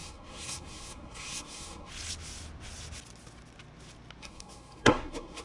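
Paper envelope flaps being thumbed open one after another off a stack, a quick run of dry paper swishes, a few a second. A single sharp slap about four and a half seconds in.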